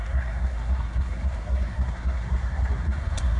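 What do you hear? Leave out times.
Freight train passing close by behind Norfolk Southern GE Dash 9 diesel locomotives and two EMD GP-series diesels: a heavy, continuous low diesel rumble with rolling wheel noise.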